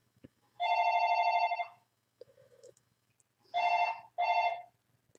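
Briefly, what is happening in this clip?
A phone ringing with an incoming call.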